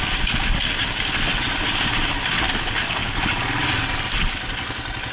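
Royal Enfield Himalayan's single-cylinder engine running at low revs as the bike rolls slowly over a rough track, with some clatter from the bike. There is a short thump about four seconds in.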